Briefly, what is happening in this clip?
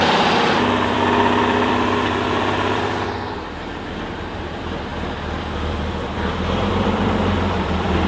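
Heavy six-wheel-drive off-road trial trucks' diesel engines working through deep mud.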